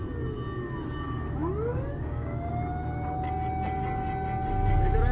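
Fire truck siren wailing: the tone falls at first, then winds up again about one and a half seconds in and holds a steady wail for a few seconds, over engine and road rumble. Near the end the rumble gets louder and voices come in.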